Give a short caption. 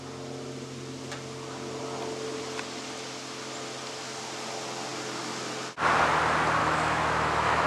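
Jet aircraft passing overhead: a steady hum under a faint rushing roar.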